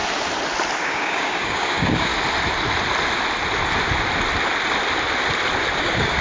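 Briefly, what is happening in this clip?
The Fremont River's fast, muddy current rushing over shallow riffles, a steady rushing hiss. Wind buffets the microphone in low rumbles.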